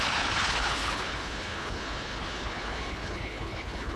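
Distant BNSF freight train approaching, a steady low rumble of its diesel locomotives, with a brief rush of hissing noise near the start that fades out.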